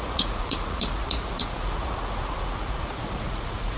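A tent peg being driven into the ground: five sharp, evenly spaced taps, about three a second, in the first half, then they stop.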